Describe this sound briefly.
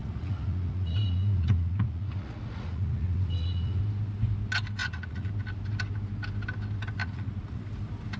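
Hand ratchet clicking in runs of quick strokes as the steering column's mounting bolts are run in, over a steady low hum.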